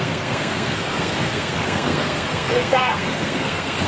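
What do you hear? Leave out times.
Steady rush of a mountain stream's flowing water.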